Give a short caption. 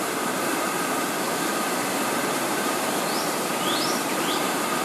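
Steady outdoor background hiss at a deer enclosure.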